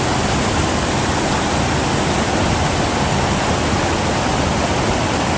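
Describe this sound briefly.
Creek water rushing over rocks and a small cascade, a steady, even rush with no breaks.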